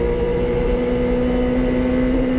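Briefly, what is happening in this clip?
Peugeot 306 Maxi rally car's four-cylinder engine heard from inside the cabin, running hard at high revs. Its pitch dips and jumps at each gear change, several times over.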